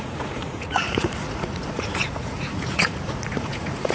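Two cats eating from a small plastic tub of food, with small clicks of chewing and nudging at the tub. A short cat call comes about a second in, and a brief sharp noise, the loudest sound, about three seconds in.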